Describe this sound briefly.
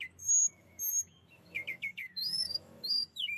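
Caged male tledekan gunung, a blue flycatcher, singing in full voice: a long run of varied high whistled phrases, quick trills and notes sweeping up and down, broken by short pauses.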